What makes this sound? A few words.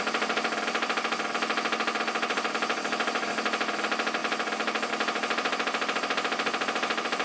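motorcycle engine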